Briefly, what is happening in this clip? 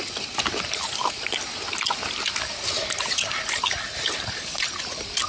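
A kitchen knife cutting through a roast pork leg with crisp skin on a banana leaf: faint, scattered clicks and crackles.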